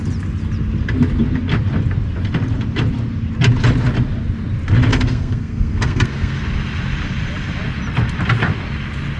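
A steady low motor hum running throughout, with several sharp knocks or clicks at irregular moments.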